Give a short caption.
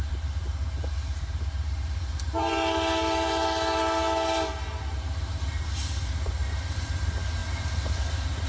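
Norfolk Southern diesel freight locomotives sounding a multi-note air horn in the grade-crossing pattern (long, long, short, long.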